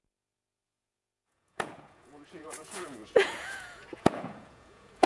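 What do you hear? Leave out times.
Rattan carpet beater whacking a rug hung over a line.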